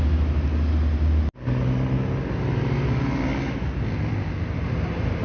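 Large coach bus engines running with road traffic noise, a steady low hum. It drops out for a split second about one and a half seconds in, then carries on.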